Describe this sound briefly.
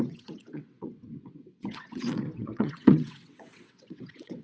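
Oars of a small rowing boat dipping and pulling through lake water.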